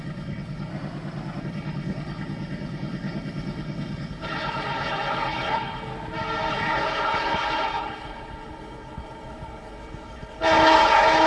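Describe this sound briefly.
ALCo WDM 3D diesel locomotive approaching: a steady low engine hum that grows louder.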